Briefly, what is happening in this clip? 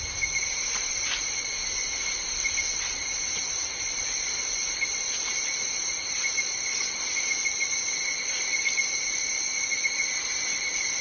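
Steady chorus of forest insects, several continuous high-pitched trills at different pitches layered together, the lowest one pulsing slightly.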